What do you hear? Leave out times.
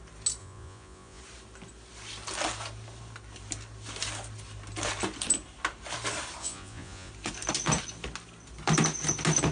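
A cat and a dog playing with a streamer wand toy.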